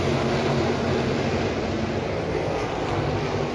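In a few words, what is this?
race car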